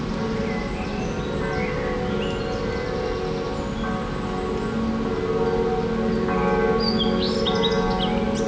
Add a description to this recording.
Into the woods, birds singing, distant noise from the La Hulpe bells and a lot of traffic drones.